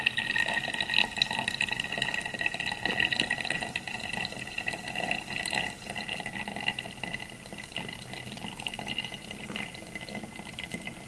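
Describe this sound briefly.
Hot water poured in a thin stream from a thermos flask onto ground coffee in a paper coffee filter, a faint trickling pour.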